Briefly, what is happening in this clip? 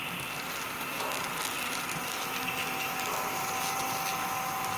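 Model diesel locomotives pulling a double-stack container train past on a model railroad, the wheels clicking irregularly over the track, with a steady whine throughout.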